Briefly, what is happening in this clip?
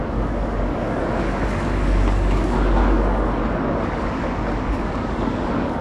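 City street traffic: road vehicles passing through an intersection, with a steady rumble of tyres and engines.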